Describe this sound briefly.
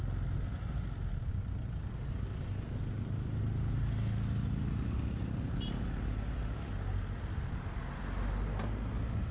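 Engine of a small Mahindra dump truck running as it drives slowly, its pitch rising and falling with the throttle, over the noise of road traffic.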